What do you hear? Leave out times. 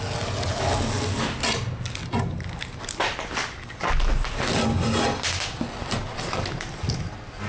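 Blue painter's tape being peeled off a rocket body tube beside fresh epoxy fin fillets and crumpled in gloved hands.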